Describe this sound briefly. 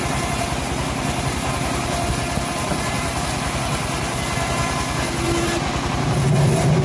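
Homemade band sawmill running steadily, its blade ripping lengthwise through a teak slab, with a continuous machine drone and small swells in the cutting noise.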